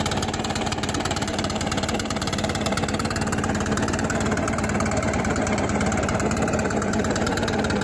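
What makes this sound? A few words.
leaf blower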